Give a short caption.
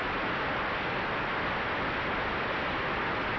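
Steady, loud rush of air and electric ducted-fan noise picked up by a camera riding on a Freewing F-86 Sabre RC jet in flight.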